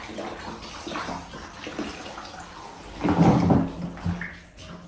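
Water splashing and sloshing in a bath as a baby is washed, with a louder burst a little over three seconds in.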